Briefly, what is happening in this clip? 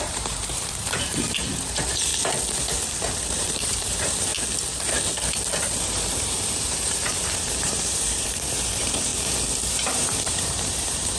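Meat sizzling on a charcoal grill: a steady sizzle with scattered sharp pops and crackles as fat burns on the hot coals.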